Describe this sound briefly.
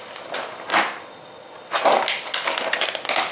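Plastic fiber optic adapters and a clear plastic blister tray being handled on a tabletop: scattered small clicks, taps and rustles.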